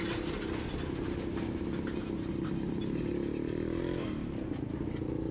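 A motor vehicle engine running close by, steady, its pitch wavering up and down briefly around the middle. A few light clicks come near the end.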